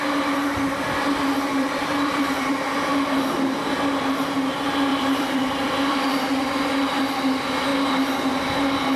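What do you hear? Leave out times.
A freight train passing on the main line, its rolling stock rumbling steadily over the rails.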